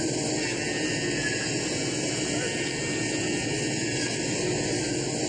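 Steady background hiss with a faint low hum, unchanging throughout.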